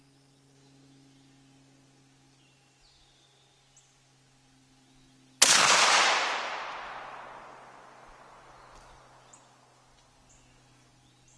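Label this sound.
shotgun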